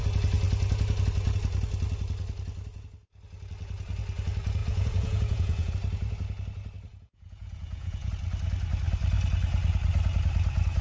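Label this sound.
motorcycle engine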